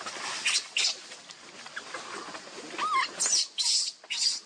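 Newborn macaque squealing in short, shrill cries, about five of them, as its mother handles it by the limbs.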